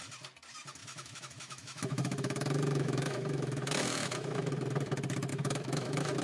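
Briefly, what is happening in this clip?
Straight-piped single-cylinder four-stroke engine of a Yamaha Raptor 700R SE quad starting up and idling.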